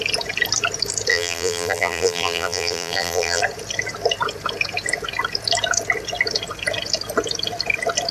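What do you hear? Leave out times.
Aquarium water trickling and bubbling steadily, a dense patter of small drips and splashes.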